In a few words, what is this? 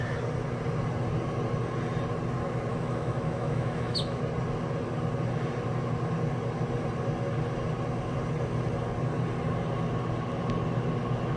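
hum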